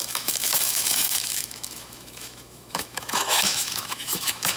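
Plastic shrink wrap crinkling and tearing as it is pulled off a cardboard trading-card blaster box, in quick irregular crackles, with a quieter spell about two seconds in.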